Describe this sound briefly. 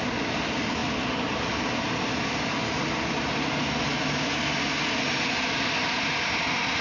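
The twin jet engines of an Airbus A319 running at low ground power as it taxis: a steady whine with several held tones over a rush of noise.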